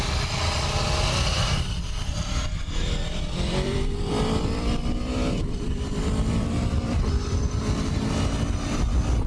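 Aprilia Tuono V4's V4 engine, on its stock exhaust, accelerating hard through the gears. The pitch climbs and drops back at each of about three upshifts, under heavy wind noise.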